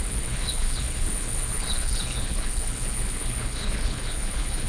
復興區壽山宮, Taoyuan City - Small countryside
Bird call, Small countryside, The plane flew through, Frog